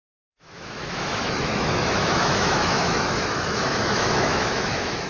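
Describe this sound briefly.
Ocean surf breaking and washing up the beach.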